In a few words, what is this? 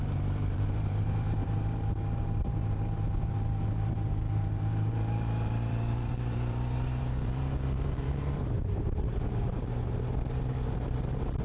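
motorcycle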